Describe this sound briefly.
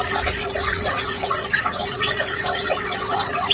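Water trickling and dripping in a small decorative rock fountain, over a faint steady hum.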